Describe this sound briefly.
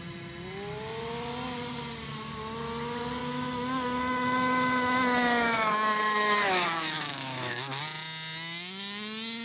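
29 cc two-stroke petrol engine of a Baja RC buggy, revving up and dropping back again and again as the car accelerates and slows across grass.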